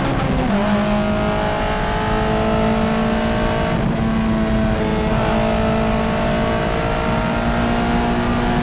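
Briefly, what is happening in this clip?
Honda Civic Si's K20 2.0-litre naturally aspirated four-cylinder engine heard from inside the cabin, pulling at fairly steady revs that creep up slowly, with several sudden steps in pitch as gears are changed.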